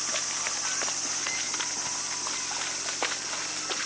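Reindeer wading through shallow water, its hooves splashing in quick irregular steps, over a steady high buzz of insects.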